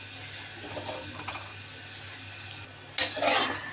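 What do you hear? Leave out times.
Steel ladle scraping and clinking against a metal kadhai while thick curry is ladled into a bowl, with about half a dozen separate knocks and clinks.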